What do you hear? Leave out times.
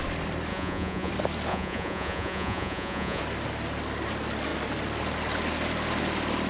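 Inflatable dinghy under way: its outboard motor running steadily, with wind buffeting the microphone and water rushing past the hull.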